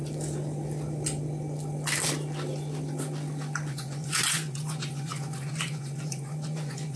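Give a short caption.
Close-up eating of pani puri: crisp hollow puri shells cracking and crunching as they are bitten, with chewing between, about nine sharp crunches spread out over the stretch. A steady low hum runs underneath.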